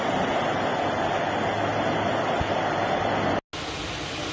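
Steady rushing of brown floodwater pouring down a flooded street. About three and a half seconds in it cuts off sharply, and a similar steady rush of water follows.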